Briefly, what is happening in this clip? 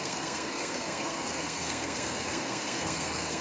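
Heavy typhoon rain pouring steadily onto the street and pavement.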